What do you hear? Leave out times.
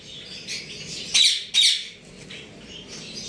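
African grey parrot giving short, harsh squawks in quick runs of several at a time.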